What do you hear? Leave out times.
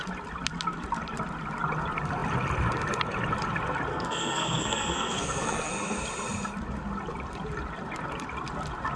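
Scuba regulator breathing heard underwater.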